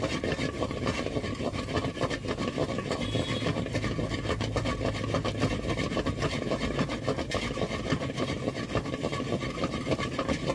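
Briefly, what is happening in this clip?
Slotted metal spatula scraping and clattering rapidly against an iron pan, stirring and chopping scrambled egg, with a steady low engine-like hum behind it.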